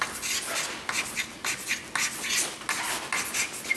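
Chalk writing on a blackboard: a faint, irregular run of short scratches and taps as letters are formed.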